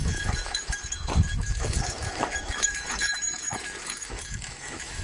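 Footsteps crunching on a gravel path at a walking pace, in irregular steps, as the handler follows a German Shepherd on a long leash.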